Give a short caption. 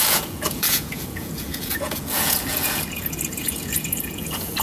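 Hot engine oil draining from the oil pan of a 2001 Volkswagen Golf MK4 into a plastic oil jug used as a catch pan: a steady pouring trickle.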